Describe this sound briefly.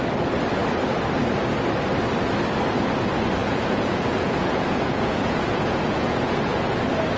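Shallow river water rushing steadily over rocks in a riffle, an even unbroken hiss.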